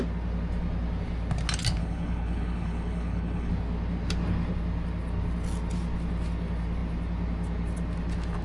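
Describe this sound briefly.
Tape being peeled and stiff yellow plastic insulating plates being worked off a LiFePO4 battery's cell pack by hand: scattered crackles and sharp clicks, over a steady low hum.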